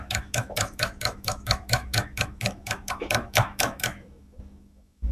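Rapid, even mechanical clicking, about five clicks a second, that stops about three and a half seconds in. A low rumble follows near the end.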